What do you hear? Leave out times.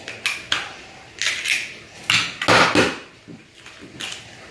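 Eggs being cracked against the rim of a glass.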